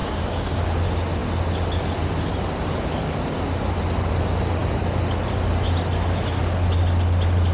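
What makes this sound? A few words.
crickets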